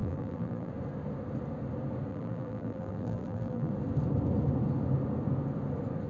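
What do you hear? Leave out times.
Car driving along a road: a steady low rumble of engine and tyres.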